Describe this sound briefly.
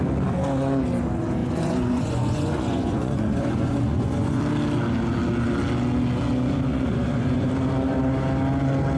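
Engines of several compact dirt-track race cars running laps, the engine note rising and falling over and over as the cars pass and power through the turns.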